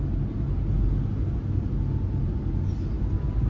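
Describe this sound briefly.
Steady low rumble of engine and road noise heard from inside the cab of a vehicle moving along an expressway in traffic.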